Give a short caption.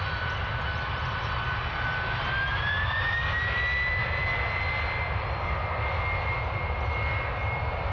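Boeing 767-300's twin jet engines at takeoff power during the takeoff roll.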